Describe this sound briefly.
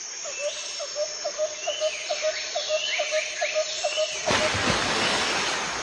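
Birds calling.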